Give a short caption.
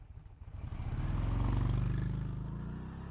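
A motorcycle engine revving and passing by.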